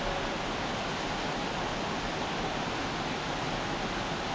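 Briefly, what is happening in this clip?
Steady rushing of a rocky mountain stream and small waterfalls cascading over boulders.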